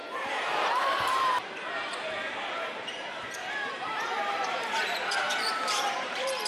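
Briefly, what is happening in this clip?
Game sound in a basketball gym: a basketball bouncing on the hardwood floor, with short clicks of play, crowd noise and voices echoing in the hall.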